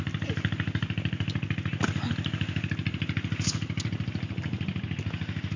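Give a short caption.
An engine running steadily at idle, a fast, even chugging. A few sharp snaps over it as mustard stalks are broken off by hand.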